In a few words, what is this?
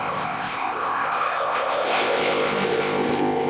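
race car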